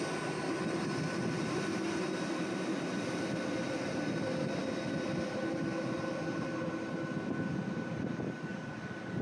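Jet engines running at taxi power, heard from inside an airliner cabin: a steady rushing noise with a few steady high whining tones, easing slightly near the end.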